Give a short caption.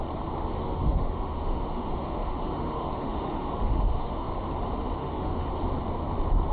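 Wind buffeting the microphone in uneven gusts over the steady rush of surf breaking on the beach.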